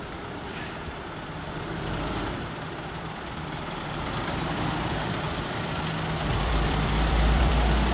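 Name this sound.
fire truck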